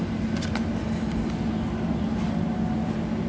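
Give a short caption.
A steady low mechanical hum runs throughout, with a few short sharp clicks and smacks as a cat licks a squeeze-tube treat from its packet.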